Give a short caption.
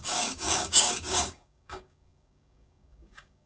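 Metal parts of a knife-sharpening jig being handled and adjusted: scattered light clicks and taps.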